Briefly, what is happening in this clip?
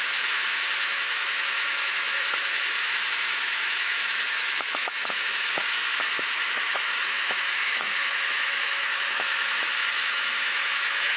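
Steady rushing noise on the deck of a moving passenger ferry, from its engine, the water and the wind.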